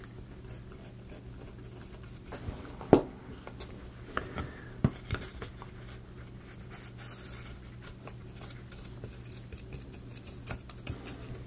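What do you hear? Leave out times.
Small applicator dabbing grease onto the teeth of a laser-cut wooden gear: light, irregular scratching and clicking as it catches on the teeth.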